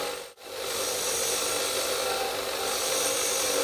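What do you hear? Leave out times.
A handheld rotary tool with a sanding drum whines as it grinds down the pitted, rusty steel of a bayonet socket.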